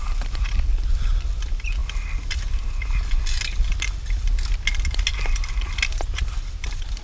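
Wind rumbling on the microphone, with scattered light clicks and knocks.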